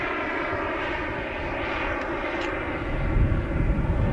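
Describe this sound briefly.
Kingtech K85 G4 turbine of a Hangar9 MB-339 model jet in flight: a steady jet sound with a slow phasing sweep in its tone as the plane moves across the sky.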